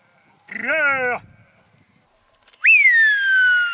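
A shepherd's loud whistle to his flock: one long note that slides down in pitch and flicks sharply up again at the end. Before it comes a short call that rises and falls.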